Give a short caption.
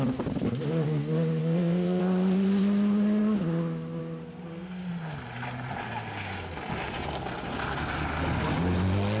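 Rally cars passing one after another on a muddy dirt stage, their engines revving up and dropping back through gear changes and lifts.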